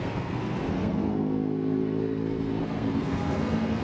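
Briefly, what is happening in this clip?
Diesel engine of a Mercedes-Benz-chassis coach running steadily.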